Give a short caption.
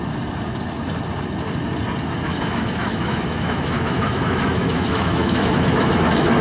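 Class 08 diesel shunter's English Electric six-cylinder engine running as the locomotive approaches and passes close by at low speed.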